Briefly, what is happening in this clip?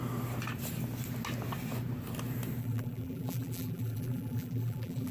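Handling noises from a Stabila 48-inch aluminium spirit level being lifted from its box and turned over.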